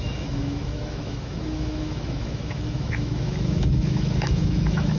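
Low steady background rumble that swells after about three and a half seconds, with a few light clicks and taps of a cardboard product box being handled near the end.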